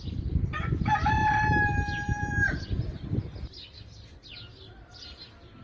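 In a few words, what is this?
rooster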